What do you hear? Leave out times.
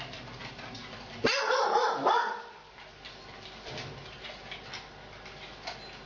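Dogs on a tiled kitchen floor.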